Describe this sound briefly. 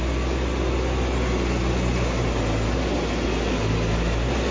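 Bobcat T650 compact track loader's diesel engine running as the machine manoeuvres on its tracks, the engine note shifting up and down.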